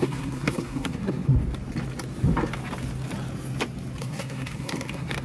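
Steady low hum in an Airbus A320 cabin, with clicks and knocks from the plastic seat-back tray table and seat pocket being handled. Two heavier thumps come about one and a half and two and a half seconds in.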